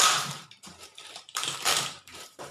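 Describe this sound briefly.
Plastic packaging crinkling and tearing as a parcel is unwrapped by hand, in several separate bursts of rustling.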